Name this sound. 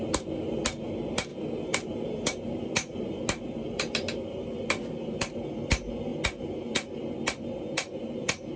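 hammer on anvil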